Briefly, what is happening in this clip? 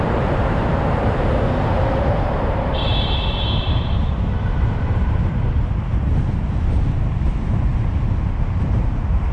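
Steady road and traffic noise from a moving car on a city street, heard from outside the car.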